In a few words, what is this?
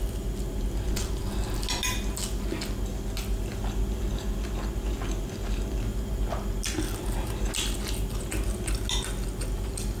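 spoon and bowl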